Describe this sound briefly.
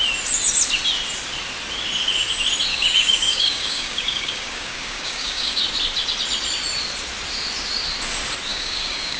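Small birds chirping steadily, an unbroken stream of short, high calls and trills.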